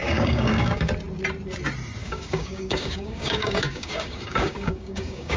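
Clay roof tile and slates being handled: a string of hard clacks, knocks and scrapes, with a quick cluster of sharper clacks about halfway through.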